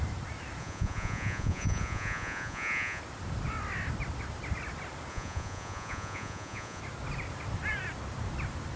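Crows cawing several times, most densely in the first half, with a low, irregular rumble underneath.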